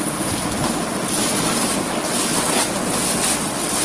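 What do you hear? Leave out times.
Shiny plastic gift bag crinkling and rustling as it is pulled open by hand, a noisy hiss with scattered sharper crackles.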